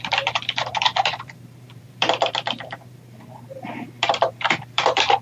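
Computer keyboard typing: three quick runs of keystrokes with short pauses between, as a command is typed.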